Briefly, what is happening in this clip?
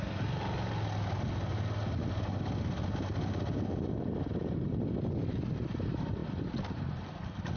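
Motorcycle running at road speed, its engine hum mixed with steady wind noise on the microphone.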